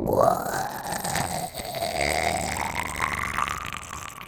Sound effects > Animals
zombie growl 1
vocal zombie growl
goblin, groan, growl, monster, throat, zombie